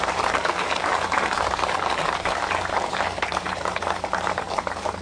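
Audience applauding, many hands clapping steadily, dying down near the end.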